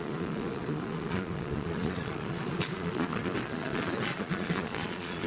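Gomaco-built replica Birney heritage streetcar rolling past close by, its wheels rumbling on the street-running rails, with sharp clicks about once a second as the wheels cross the track joints.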